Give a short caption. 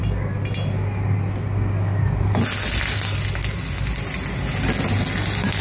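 Sliced shallots, garlic, onion, chillies, tomato and bay leaves sizzling in hot oil in a stainless steel wok, with the metal spatula scraping and clinking against the pan as they are stir-fried.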